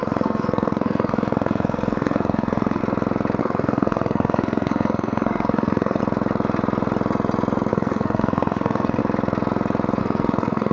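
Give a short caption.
Small engine of a walk-behind rotary tiller running steadily as its tines cultivate the soil between sugar beet rows.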